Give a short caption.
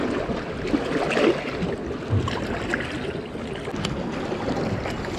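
Sea water lapping and sloshing against a wharf's steps, with wind buffeting the microphone and scattered small knocks.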